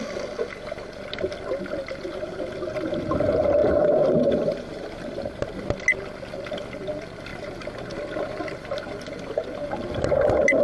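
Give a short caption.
Underwater sound of a scuba diver breathing through a regulator.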